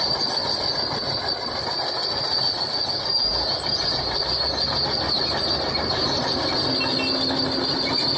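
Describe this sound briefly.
Caterpillar crawler bulldozer at work pushing gravel: diesel engine running under load while its steel tracks squeal and clank.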